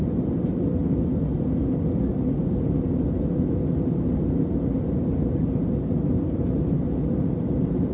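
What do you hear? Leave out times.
Steady cabin noise of a Lufthansa Airbus A320neo in flight, heard from a window seat behind the wing: an even, unbroken low rumble of its Pratt & Whitney PW1100G geared turbofan engines and the rushing air around the fuselage.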